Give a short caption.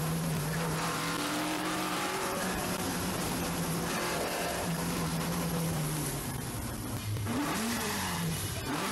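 Onboard sound of a 2-litre Alfa Romeo Giulia GTJ race car's twin-cam four-cylinder engine on a flying lap.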